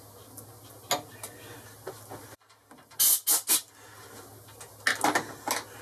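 Hand-cutting a thread with a 3 mm die on an aluminium stud, the lathe chuck turned by hand: sharp clicks and creaks, the loudest three close together about halfway through and more near the end. Under the early part is a faint low hum that cuts off abruptly about two and a half seconds in.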